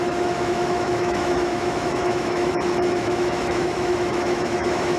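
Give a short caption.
Steady, loud machinery drone of an underground railway station's track level, with a constant hum.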